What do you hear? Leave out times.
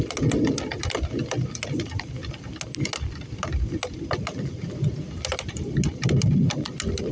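Light drizzle.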